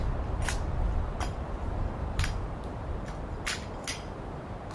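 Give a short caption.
Dry dead twigs and branches snapping and cracking in sharp, irregular cracks as a long dead branch is handled and pulled through dry brush.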